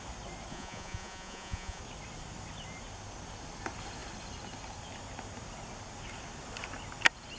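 Outdoor ambience: a steady low rumble with a few faint, scattered bird chirps. Two sharp clicks come near the end.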